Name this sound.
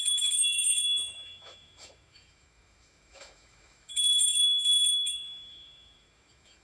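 altar bell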